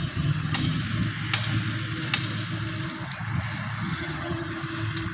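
Water buffalo grazing, tearing off mouthfuls of grass: four sharp snaps, evenly spaced a little under a second apart, in the first half. Under them a steady outdoor hiss and low rumble, with a faint steady hum coming in about halfway.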